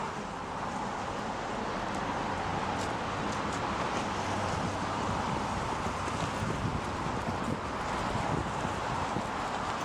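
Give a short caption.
Steady city road traffic: cars driving past on a wide multi-lane road.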